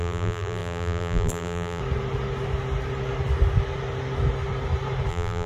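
Steady mechanical hum with one steady tone over a low rumble, broken once by a sharp click about a second in.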